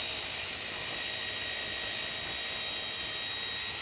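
Powered miter saw running at full speed and cutting a 45-degree angle through a pine board, a loud steady high whine with the blade's noise in the wood. About four seconds in there is a click, and the whine starts to fall in pitch as the saw winds down.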